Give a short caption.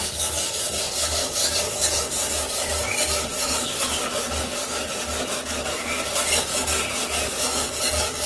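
A sharpening stone on the guide rod of a clamp-type guided knife sharpener rubs along the steel blade edge in quick repeated rasping strokes.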